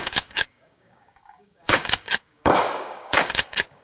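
Gunshots at an outdoor range: three bursts of three or four sharp cracks, about a second and a half apart, and a rushing noise that falls in pitch about two and a half seconds in.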